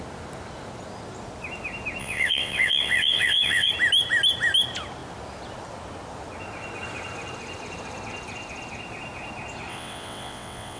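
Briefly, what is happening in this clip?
Northern cardinal singing.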